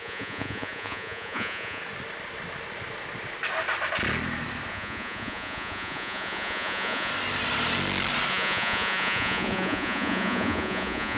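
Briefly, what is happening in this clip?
VW Polo 9N's 1.4-litre four-cylinder petrol engine running through an aftermarket twin-tip silencer.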